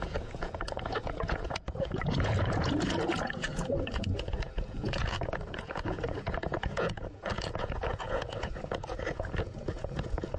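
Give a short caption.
Scuba diver breathing through a regulator underwater: loud gurgling rushes of exhaled bubbles alternate with quieter spells, with scattered clicks from handling of the camera housing.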